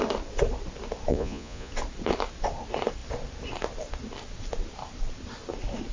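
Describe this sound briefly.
Close-miked biting and chewing of a nut-studded financier, with irregular crisp crunches as the nuts break.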